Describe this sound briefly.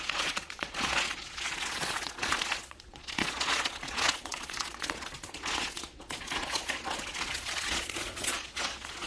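Clear plastic roll-up compression bag crinkling and crackling as it is pressed and rolled over the sweaters inside, forcing the air out through its one-way valve.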